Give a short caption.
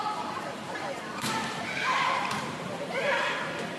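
Volleyball rally in an arena: sharp smacks of the ball being served and hit, several times.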